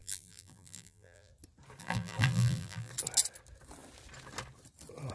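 Small clicks, crackles and rustles of dry twigs and conifer needles being brushed by hand on the forest floor. A brief low hummed voice sound comes about one and a half seconds in.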